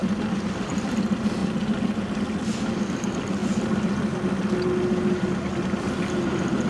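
A small outboard motor running steadily at trolling speed, a low even hum that holds through the whole stretch while a fish is being played.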